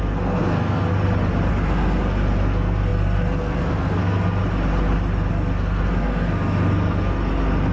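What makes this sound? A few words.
boat engine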